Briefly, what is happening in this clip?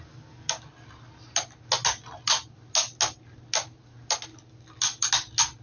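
Two Beyblade Burst spinning tops battling in a plastic stadium, clacking against each other in quick, irregular clicks over a faint steady hum.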